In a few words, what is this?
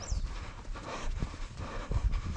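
footsteps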